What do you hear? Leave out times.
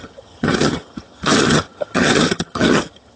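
Footsteps crunching in snow, a run of irregular crunches that grow louder.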